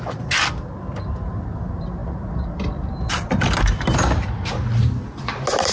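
A door being opened and a person walking through it, with scattered knocks and clatters, the sharpest cluster near the end, over a low steady rumble.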